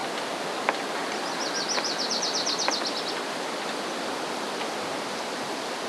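A steady outdoor rushing noise with a few faint clicks. About a second in, a bird sings a fast, high trill of repeated notes lasting about two seconds. Near the end the background changes abruptly.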